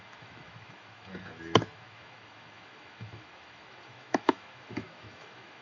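Computer mouse clicking: one sharp click about one and a half seconds in, then a quick double click and one more click a moment later, over faint steady background noise.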